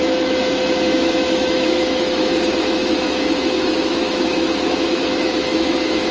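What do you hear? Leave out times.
Hydrogen gas from a water-electrolysis unit bubbling steadily through a glass of water, over a faint steady hum.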